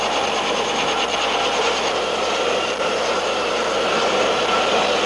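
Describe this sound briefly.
Bell XV-15 tilt-rotor's turboshaft engines and rotors running in helicopter mode.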